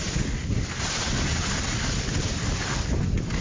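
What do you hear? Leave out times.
Wind buffeting the microphone of a camera carried by a skier heading downhill, over the hiss of skis sliding on packed snow.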